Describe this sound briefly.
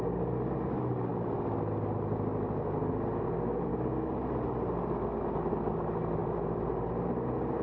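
Piper PA-28 light aircraft's piston engine and propeller running steadily at low power while taxiing, heard from inside the cabin, its pitch wavering slightly.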